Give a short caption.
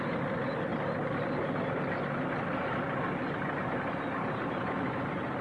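Tractor engines running with a steady drone while clearing land.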